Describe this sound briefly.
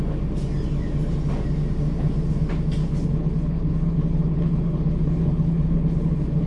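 Mercedes-Benz O 530 G Citaro articulated bus with a Voith automatic gearbox.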